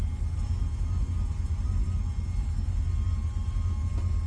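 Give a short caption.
Custom-built truck's engine idling, a steady low rumble heard from inside the cab.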